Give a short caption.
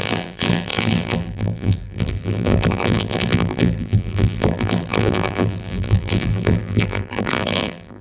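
Combination spanner working the wiper spindle nut on a VW Karmann Ghia's scuttle panel: repeated sharp metallic clicks and taps as the spanner bites, slips and is reset on the nut.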